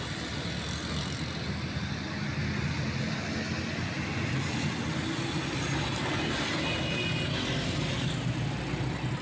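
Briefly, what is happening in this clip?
Decorated diesel trucks passing along a road.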